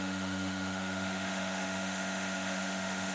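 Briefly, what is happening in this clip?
Tohatsu 5 hp outboard motor running steadily at speed, pushing a small inflatable boat, with the rush of water and wind.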